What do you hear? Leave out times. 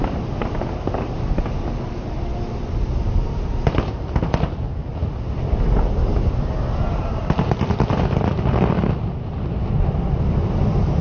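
Japanese aerial fireworks shells bursting in a continuous display: sharp booms at irregular intervals.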